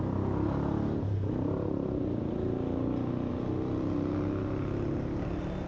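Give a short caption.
A vehicle engine idling steadily and loud at close range.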